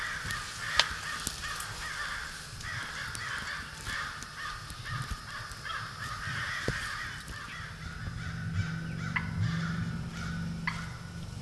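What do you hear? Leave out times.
Crows cawing repeatedly in the woods over a steady outdoor background.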